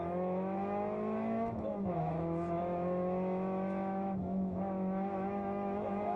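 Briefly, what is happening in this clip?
Fiat Seicento rally car's four-cylinder engine heard from inside the cabin, pulling hard at high revs.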